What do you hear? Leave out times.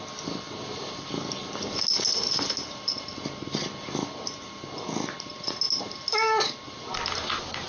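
A cat purring faintly.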